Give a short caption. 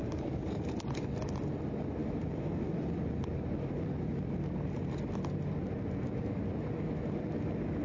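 Car running along a road, heard from inside the cabin: a steady low engine drone with road noise and a few light clicks.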